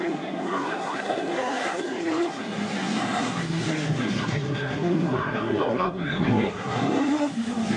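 Several autograss race car engines running hard at high revs as the cars pass, their pitches rising and falling and overlapping as the drivers accelerate and lift.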